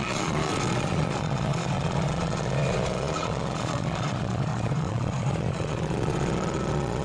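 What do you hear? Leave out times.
Classic two-stroke trial motorcycle engines at low speed, revved and eased off again and again.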